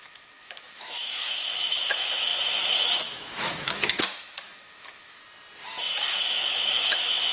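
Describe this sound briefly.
ABB YuMi dual-arm robot work cell running a repeating cycle.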